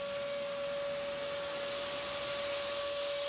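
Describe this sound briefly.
Small electric motor of a toy dump truck whining at a steady pitch over a loud hiss of sand sliding off the tipped bed.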